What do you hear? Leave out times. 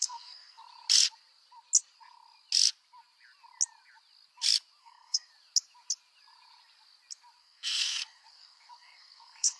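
Yellow-billed oxpeckers calling.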